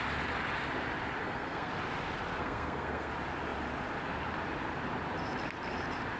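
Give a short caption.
Cars driving through a street flooded by tidal salt water: engine hum and tyres swishing through the shallow water, gradually fading as the traffic moves off.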